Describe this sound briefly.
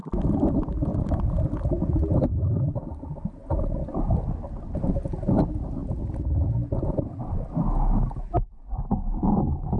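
Muffled underwater sound from a camera in a waterproof housing: uneven low rumbling of water movement with scattered clicks and knocks.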